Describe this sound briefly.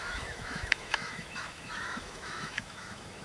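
A horse cantering on a sand-and-gravel arena, its hoofbeats faint, with birds calling in the background and a few sharp clicks scattered through.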